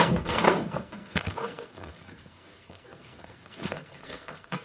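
A dog leaping for a plastic frisbee and scrambling on the carpet: bursts of scuffling and clatter in the first second and a half, then a few short, softer knocks and rustles.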